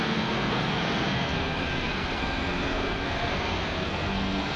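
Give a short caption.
MTR K-train electric multiple unit running through a station platform without stopping: a steady, loud rumble of wheels on rail and running gear.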